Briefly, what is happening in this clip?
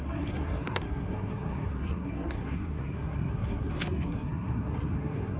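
A cat crunching dry kibble, a few short bursts of crisp crunching clicks.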